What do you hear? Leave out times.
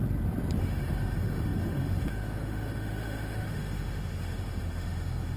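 Outboard motor of an inflatable support boat running steadily under way, its note shifting a couple of times as the throttle changes, with water and wind noise beneath.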